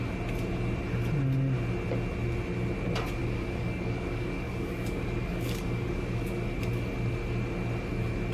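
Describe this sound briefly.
Garlic cloves being peeled by hand, the papery skins giving scattered faint clicks and crackles, over a steady electrical hum with a thin high whine.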